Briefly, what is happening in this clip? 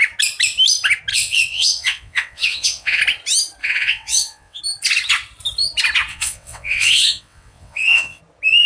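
Long-tailed shrike (cendet) singing without pause, a rapid stream of sharp, varied notes packed with mimicked calls.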